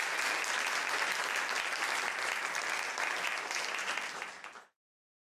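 A group of people clapping, a dense patter of many hands. It tails off and cuts off abruptly about four and a half seconds in.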